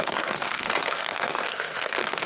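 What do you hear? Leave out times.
Steady rain falling, a dense patter of many fine drops.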